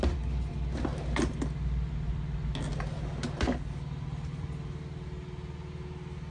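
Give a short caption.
A steady low mechanical hum, with a handful of sharp knocks and clacks over it.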